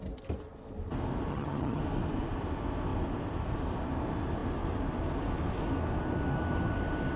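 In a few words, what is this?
car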